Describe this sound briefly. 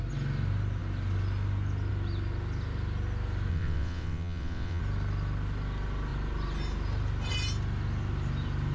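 An engine running steadily close by, a constant low hum.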